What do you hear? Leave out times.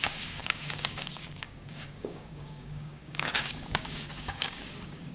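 Paper rustling and crinkling in scattered short bursts as a lined notebook sheet is laid over an open textbook and smoothed flat by hand.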